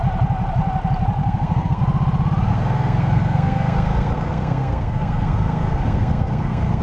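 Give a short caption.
Motorcycle engine running at road speed, heard from the bike with heavy wind rush on the microphone.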